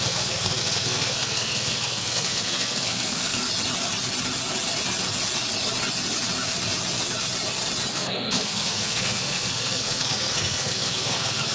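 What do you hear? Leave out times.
Engine-driven corn grinding mill running steadily under load, milling dried corn kernels into fine meal. It makes a loud, even rushing noise with a steady low engine hum underneath.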